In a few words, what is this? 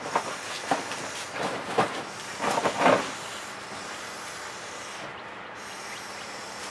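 dog footsteps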